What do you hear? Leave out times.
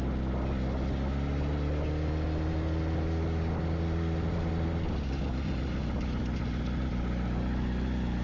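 Kawasaki ZX-10R inline-four motorcycle engine running under way, heard from just behind the bike.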